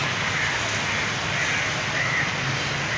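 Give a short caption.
Birds calling outdoors.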